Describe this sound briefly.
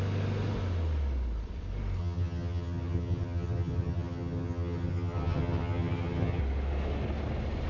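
Rail buggy's engine running as the buggy drives.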